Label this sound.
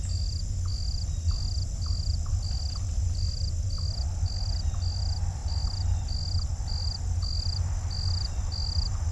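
cricket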